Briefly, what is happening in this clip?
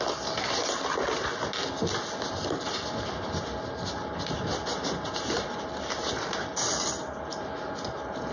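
Waterproof canvas binding rustling and scraping under the hands as it is folded over the seam and pressed down onto double-sided tape, with scattered light clicks and taps.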